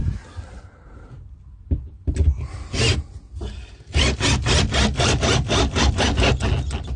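Wood being worked by hand with rapid back-and-forth rubbing strokes, like a hand saw or rasp cutting, about four strokes a second. A few scattered scrapes come first, and the steady run of strokes starts about halfway through.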